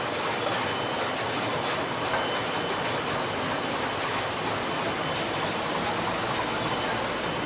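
Paper cup forming machine running: a loud, steady mechanical clatter with a few faint clicks.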